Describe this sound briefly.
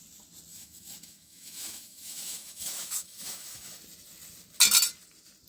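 Metal cookware and utensils clinking and clanking: about six sharp knocks spread over the stretch, with a faint hiss between them.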